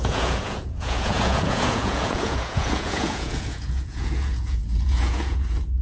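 Tissue paper and a paper gift bag rustling and crinkling as hands dig through them. The rustling is strongest for the first four seconds and dies down over the last two.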